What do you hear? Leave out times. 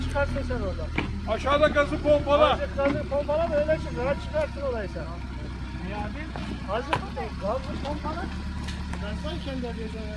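Suzuki Jimny's engine revving up and down in repeated surges as it climbs a steep, loose dirt slope.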